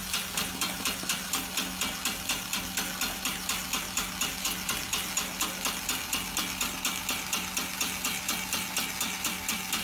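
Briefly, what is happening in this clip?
Small puffed-snack extruder running while it makes corn puffs.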